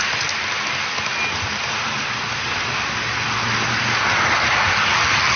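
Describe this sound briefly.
HO-scale model train running on the layout's track.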